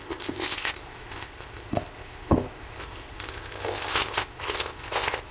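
Clear plastic packaging of a diamond painting kit crinkling as it is handled, in short irregular rustles that grow louder and denser about three and a half seconds in, with a couple of light taps before that.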